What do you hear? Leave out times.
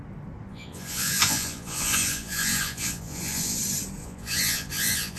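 Nybble robot cat's small leg servo motors buzzing in short bursts as its legs drive it through a push-up routine.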